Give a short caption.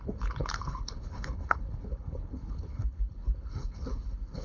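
Storm wind buffeting the microphone in an uneven low rumble, with irregular taps and crackles of raindrops striking the camera.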